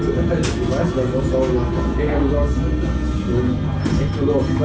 Oststadt, Hannover, Deutschland - ramberg-eck
ramberg-eck, seumestr. 5, 30161 hannover
Hannover, Germany, 6 March 2015, 22:15